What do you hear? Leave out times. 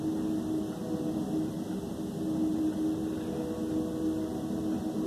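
Low, steady rumble with a faint engine hum from a distant freight train at a railroad crossing.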